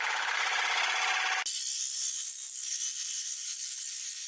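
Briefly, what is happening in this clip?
A 5/8-inch bowl gouge cutting the face of a spinning wooden disc on a wood lathe: a loud, steady hiss of shavings being cut, broken by short pauses when the tool comes off the wood.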